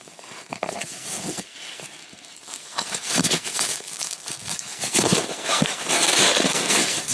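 Handling noise from a phone camera carried on a bicycle on a rough dirt trail: clothing rubbing and crinkling against the microphone, with irregular knocks and rattles from the bumps. It grows busier in the second half, loudest between about five and seven seconds in.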